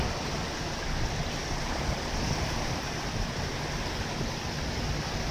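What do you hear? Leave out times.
Floodwater flowing across a road, a steady rushing noise.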